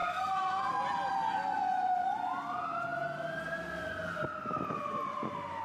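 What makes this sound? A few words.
siren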